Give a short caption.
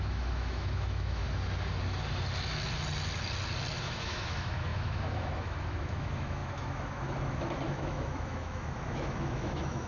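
Cabover semi tractor's diesel engine running as the truck rolls forward a short way.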